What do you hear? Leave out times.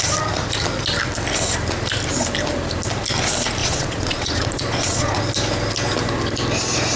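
Chewing and biting a mouthful of green papaya salad with noodles.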